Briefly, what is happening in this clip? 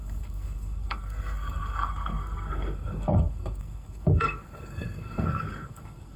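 Apricots and sugar simmering in a small saucepan, a steady bubbling hiss with the clicks and scrapes of a spoon stirring against the pan. After a cut it goes quieter, with a few knocks of a knife cutting French toast on a ceramic plate.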